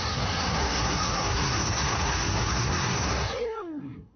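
Electric ducted fan of an FMS Futura RC jet at high throttle: a loud, steady high whine over rushing air, its pitch creeping up a little. About three and a half seconds in it is throttled back, and the whine falls in pitch as the fan spins down.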